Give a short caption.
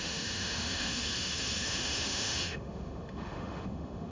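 Two long hissing draws on a vape's single-coil rebuildable atomizer with a parallel kanthal build.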